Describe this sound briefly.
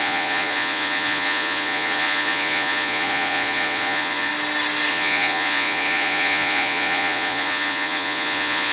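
Band saw running with a steady motor hum while its blade cuts through a wooden block.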